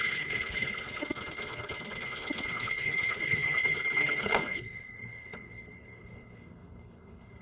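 Homemade anti-theft door alarm: a 9-volt DC motor spins a striker against a bell dome, ringing it in a rapid, continuous clatter. A little over halfway through there is a knock as the door is shut, the motor and striking stop, and the bell's tone rings on and fades.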